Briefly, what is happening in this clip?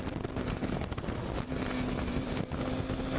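Wind rushing over the microphone with a KTM motorcycle's single-cylinder engine running steadily at road speed underneath, its note wavering slightly.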